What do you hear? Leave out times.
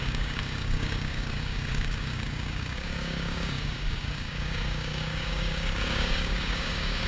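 Dirt bike engine running steadily under way across bumpy grassland, heard on board the bike.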